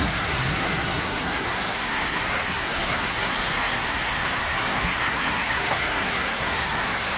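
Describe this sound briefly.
Muddy storm runoff rushing and splashing down an eroded earth channel from a small dam's concrete outlet: a steady rush of water.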